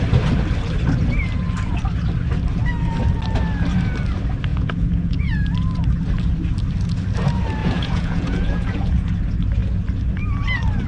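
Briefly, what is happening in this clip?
Young kittens mewing in short, high, squeaky calls, many times over, above a steady low rumble.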